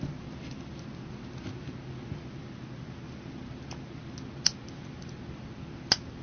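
Stainless steel watch bracelet and its fold-over clasp being handled, giving faint metallic clicks and link rattles. Two sharp clicks stand out, about four and a half seconds in and again a second and a half later, as the clasp is pressed and snaps shut.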